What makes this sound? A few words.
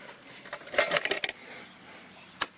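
metal hardware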